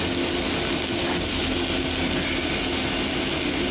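Diced potatoes and onions frying in oil in a pot: a steady sizzle.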